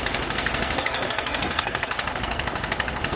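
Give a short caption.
Two-stage gas snowblower engine running.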